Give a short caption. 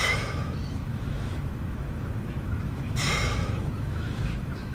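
A man exhaling forcefully, one breath out with each side lunge.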